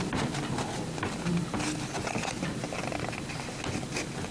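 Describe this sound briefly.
Folded origami paper handled close to the microphone: irregular small crinkles, rustles and clicks as fingers work a flap into a pocket of the paper unit.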